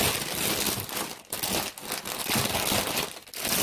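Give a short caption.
Plastic packaging of a diamond painting kit crinkling and rustling as it is handled, in several bursts with short breaks between.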